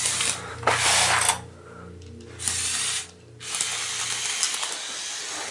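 Power Functions electric motors and plastic gears of a motorized Lego Technic excavator whirring in several short runs. They start and stop as the remote controls are worked to dig.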